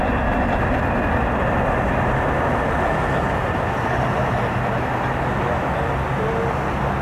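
Twin-engine wide-body cargo jet's engines running as it rolls out along the runway after touchdown, a steady rumbling rush that slowly fades.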